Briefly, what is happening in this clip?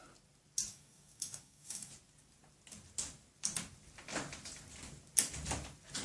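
Amazon parrot working through fresh leafy branches: faint, irregular small clicks and crackles of its beak on stems, with leaves rustling.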